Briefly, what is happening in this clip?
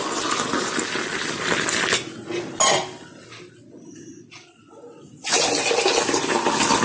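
Hot milky ginger tea poured from a height between two stainless steel mugs to froth it, as in pulled tea.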